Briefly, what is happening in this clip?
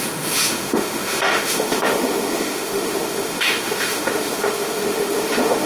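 Scattered light taps and knocks from a toddler and a house cat moving about on a hardwood floor.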